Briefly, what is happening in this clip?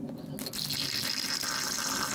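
Herbal soup poured in a thin stream into a glass cup, a splashing, filling sound.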